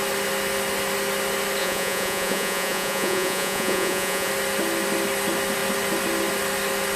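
Steady hum of a running Apple Lisa 2/5 computer and its external Apple ProFile hard disk, with a few brief faint tones in the middle as the hard disk works through a file copy.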